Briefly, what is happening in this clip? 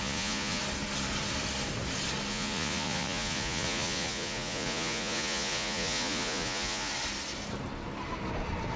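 Tracked farm tractor driving past under load, its engine running with a steady hum.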